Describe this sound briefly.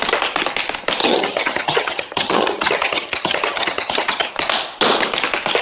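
Tap shoes' metal toe and heel plates striking a hard floor in fast rhythmic tap-dance patterns.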